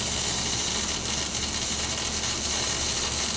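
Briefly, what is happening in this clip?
MIG (GMAW) welding arc running steadily on thin aluminum sheet while a horizontal fillet weld is laid along a T-joint: an even, unbroken hiss at constant level.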